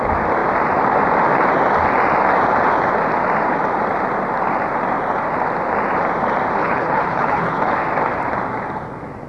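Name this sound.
applause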